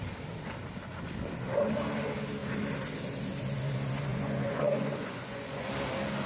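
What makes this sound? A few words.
jet ski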